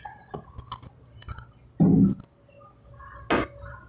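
Close-up mouth sounds of chewing a crusty French bread roll with butter: irregular crackly clicks and crunches of the crust, the loudest a little over one and a half seconds in.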